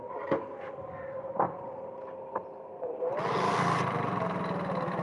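A vehicle's engine runs with a steady hum, broken by a few sharp knocks. About three seconds in, a loud rush of wind noise sets in and stays.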